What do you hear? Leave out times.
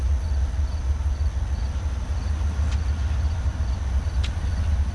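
Norfolk Southern diesel locomotives approaching, a steady low engine rumble, with crickets chirping faintly and evenly in the background.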